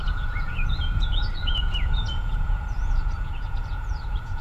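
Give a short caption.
Small birds chirping and singing in a burst of quick high calls over a steady high-pitched tone and a low rumble.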